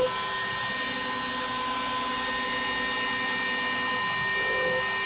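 Bosch 1-horsepower router mounted as a CNC spindle, running steadily at high speed: a loud, even rushing noise with steady high whining tones.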